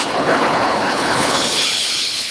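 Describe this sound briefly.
Workshop noise in a panel-beating shed.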